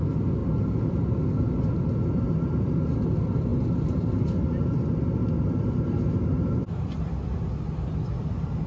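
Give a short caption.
Steady, deep rumble of jet engine and airflow noise inside a Boeing 777's cabin at cruise.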